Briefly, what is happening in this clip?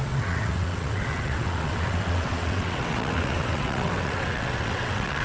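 Outdoor background noise with a steady low engine-like rumble, such as distant traffic or an aircraft, and a few faint short higher sounds.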